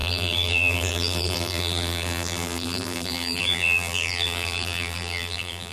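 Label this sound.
birdsong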